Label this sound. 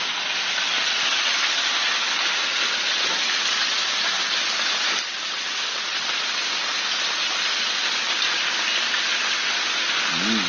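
frying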